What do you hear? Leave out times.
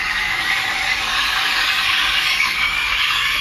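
De'Longhi espresso machine's steam wand hissing steadily into milk in a stainless steel pitcher, with a tone in the hiss that climbs slowly in pitch as the milk heats.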